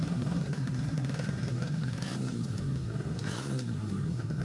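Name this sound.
motorcycle engine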